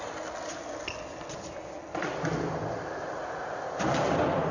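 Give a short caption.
Skateboard wheels rolling on a concrete floor, the rumble swelling and fading several times as the board passes.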